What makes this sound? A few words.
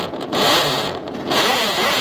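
race car engine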